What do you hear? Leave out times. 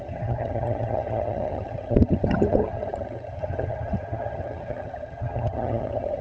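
Muffled underwater sound in a swimming pool, heard through a submerged camera: a steady hum with low bubbling rumble.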